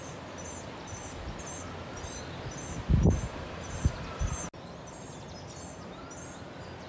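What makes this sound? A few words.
outdoor ambience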